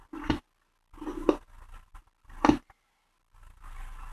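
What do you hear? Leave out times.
A folded one-dollar bill being creased hard with the fingers.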